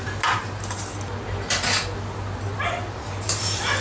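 A few short, sharp sounds over a low steady hum. The loudest comes about half a second in, with weaker ones around two, three and three and a half seconds in.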